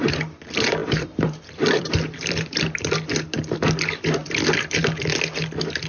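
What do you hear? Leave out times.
Hands squishing, stretching and pressing slime.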